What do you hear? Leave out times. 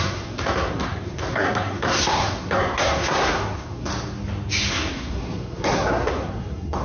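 Table tennis ball clicking sharply and repeatedly off rubber paddles and the table as serves, here backspin serves, are played and returned, many hits at uneven spacing.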